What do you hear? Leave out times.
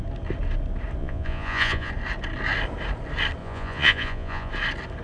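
Irregular scraping and clicking over a steady low hum.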